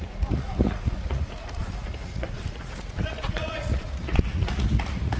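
Footfalls of several people running on pavement while carrying a loaded stretcher, with irregular low thumps from the strides throughout and a brief voice-like sound about three and a half seconds in.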